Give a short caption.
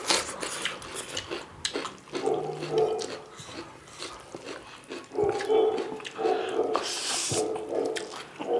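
Eating sounds close to the microphone.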